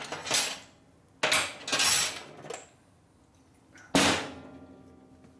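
Metal tools and parts clattering and clinking in three bouts, the last a sharp metallic clank about three and a half seconds in that rings for about a second.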